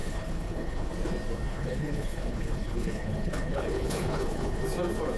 unna, morgenstraße, greek fast food
inside the popular local greek fast food station
soundmap nrw - social ambiences and topographic field recordings
Deutschland, European Union